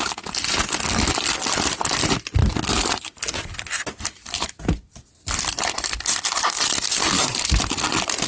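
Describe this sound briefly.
Foil wrapper of a Panini Prizm cello pack of trading cards crinkling and tearing as it is handled and torn open by hand, in two spells of rustling with a short pause between them.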